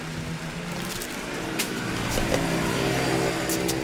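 Hero HF Deluxe motorcycle's single-cylinder engine running, picking up speed and getting louder from about halfway. A brief loud burst of sound comes near the end.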